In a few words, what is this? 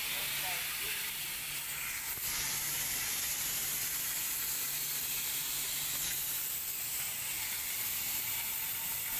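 sprinkler head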